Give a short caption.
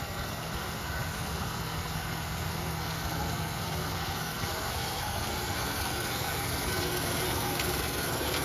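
John Deere S770 combine harvesting wheat with its draper header: the engine and machinery run steadily with a whine over the drone, slowly getting louder as the combine comes closer.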